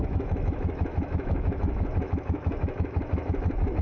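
A small fishing boat's engine running steadily at low speed, with a fast, even chugging pulse.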